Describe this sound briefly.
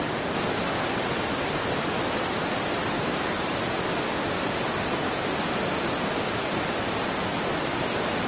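River whitewater churning through a narrow rock gorge: a steady, unbroken rush of water.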